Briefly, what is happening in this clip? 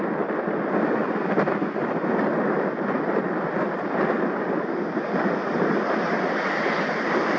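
The Rolls-Royce Trent XWB jet engines of an Airbus A350-900 run steadily as the airliner rolls slowly past along the runway, a dense jet rumble and hiss.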